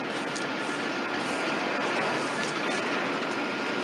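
Steady mechanical drone of film-soundtrack factory machinery ambience, even and unbroken, with a faint thin tone held over it.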